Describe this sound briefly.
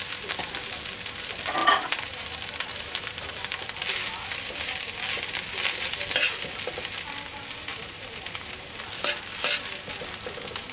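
Glutinous rice and Chinese sausage sizzling in a wok as a metal spatula stirs and scrapes it, with a few sharp knocks of utensils against the wok.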